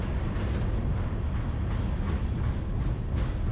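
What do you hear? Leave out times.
Freight cars of a long mixed freight train rolling past close by: a steady rumble of wheels on rail.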